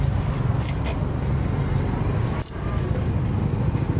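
Street traffic: vehicle engines running close by as a steady low rumble, with a brief dip a little after halfway.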